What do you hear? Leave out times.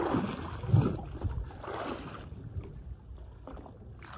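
Water splashing and sloshing against a boat's side in short irregular bursts as a large flathead is held at the surface.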